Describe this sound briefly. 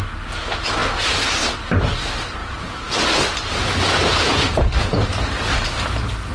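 Rustling and swishing of outdoor pants being pulled on and adjusted, with a few sharp knocks, over a steady low hum.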